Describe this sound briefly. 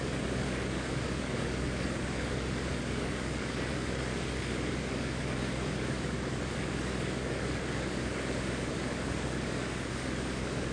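Riverboat's engine droning steadily with a low hum, under a constant rush of wind and water past the moving hull.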